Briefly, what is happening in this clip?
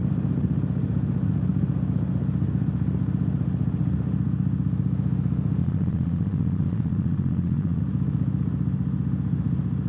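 Cruiser motorcycle engine running steadily at cruising speed, with a low, even sound that does not change in pace.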